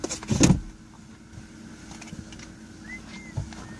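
Low steady hum inside a stopped car, with a few short scuffing noises in the first second.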